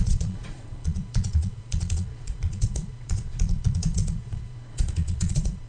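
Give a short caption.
Typing on a computer keyboard in short runs of keystrokes with brief pauses between words, over a steady low hum.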